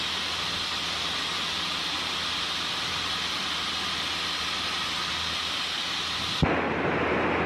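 Steady static hiss on the aircraft's com radio audio, cut off by a sharp click about six and a half seconds in, after which a softer hiss carries on.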